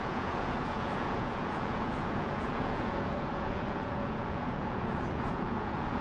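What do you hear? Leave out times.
Steady loud rushing rumble of an underground metro station.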